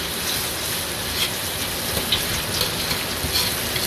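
Marinated meat sizzling hard in hot oil in a steel wok, a steady crackling hiss, while a steel ladle stirs it, with a few short clinks and scrapes of the ladle against the wok.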